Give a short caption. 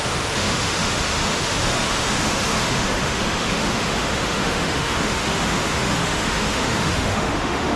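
Loud waterfall: a steady, unbroken rush of falling water.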